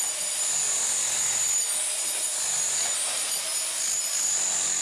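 Handheld electric power tool running steadily, a high-pitched whine over a hissing, grinding noise.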